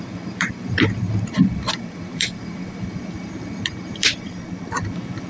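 Small, sharp clicks from an iPhone 7 Plus's flex-cable connectors being pressed onto the logic board by fingertip. There are about half a dozen, the loudest about two and a half and four seconds in.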